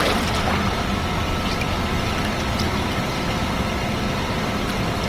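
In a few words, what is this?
water splash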